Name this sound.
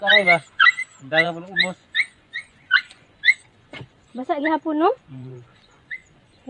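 dog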